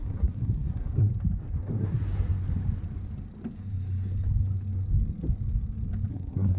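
A boat's engine runs with a steady low hum, broken by irregular knocks and thumps. The hum weakens about one and a half seconds in and comes back strongly about two seconds later.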